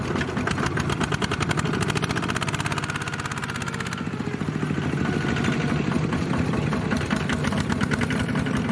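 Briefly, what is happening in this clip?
Several two-wheel walking tractors' single-cylinder diesel engines running together with a fast, steady chugging, hauling trailers of rice sacks along a dirt track.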